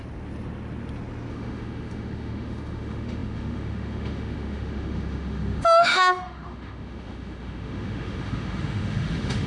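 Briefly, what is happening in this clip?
SNCF BB 69000 diesel locomotive approaching, its engine growing steadily louder.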